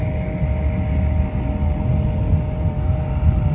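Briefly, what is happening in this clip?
City street traffic: a steady rumble of vehicles running, with a constant droning hum throughout.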